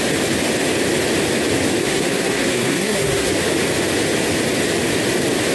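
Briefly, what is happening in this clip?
Steady rush of a rain-swollen river pouring over rocks and a small cascade, a constant wash of water noise.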